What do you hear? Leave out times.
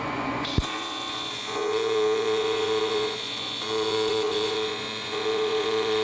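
AC TIG welding arc on aluminium: a steady electric buzz with a high hiss.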